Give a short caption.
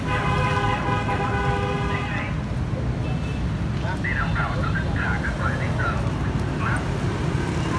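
Street traffic keeps up a steady low rumble of engines.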